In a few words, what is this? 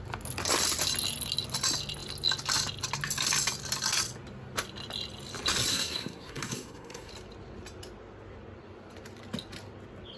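plastic basket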